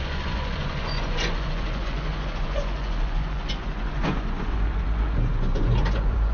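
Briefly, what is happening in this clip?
Heavy diesel trucks slowing over a speed bump. The low engine rumble grows louder as they come close.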